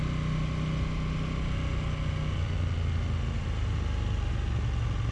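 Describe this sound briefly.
Motorcycle engine running steadily at low, town-road speed, its note drifting slightly up and down, with wind and road noise over it.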